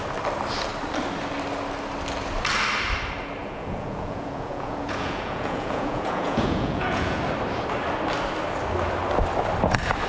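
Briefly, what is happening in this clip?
Inline hockey play heard up close while skating: skate wheels rolling on a plastic sport-court floor, with scattered stick and puck knocks.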